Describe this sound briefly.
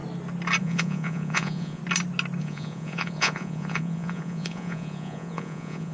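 Irregular metallic clinks and clicks of hand tools and bolts against the gearbox casing as a mechanic works under a car, over a faint low steady hum.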